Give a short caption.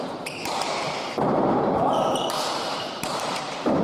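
Bare-handed Basque pelota (main nue) rally: the hard leather ball is struck by hand and hits the wall and floor in a string of sharp, echoing smacks.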